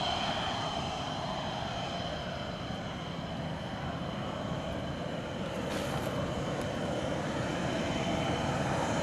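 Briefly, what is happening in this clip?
JF-17 Thunder's single Klimov RD-93 turbofan running steadily on the ground at low power, a continuous jet roar with a high whine and a slowly swirling, phasing quality.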